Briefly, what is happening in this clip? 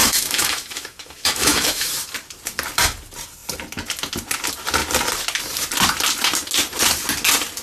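Knife blade slicing through packing tape and cardboard on a shipping box, with the tape and cardboard crinkling. Irregular cuts and scrapes.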